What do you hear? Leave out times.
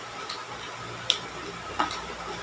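Eating by hand.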